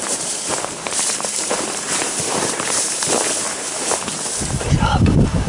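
Soft footsteps of a barefoot hunter walking quickly through dry, short prairie grass: faint light crunches and rustles. About four and a half seconds in, a louder low rumble comes in.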